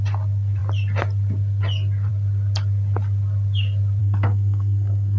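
A person eating fried rice by hand: soft chewing with scattered wet mouth clicks and smacks, over a steady low hum.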